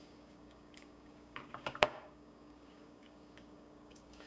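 A short run of small clicks ending in one sharp snap about two seconds in: a folding hex key set being handled and its keys clicked.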